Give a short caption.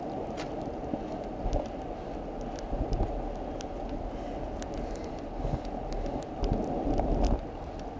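Road bicycles riding fast through heavy rain on a wet road: a steady hiss of tyre spray and rain, with frequent sharp crackles of raindrops hitting the bike-mounted camera.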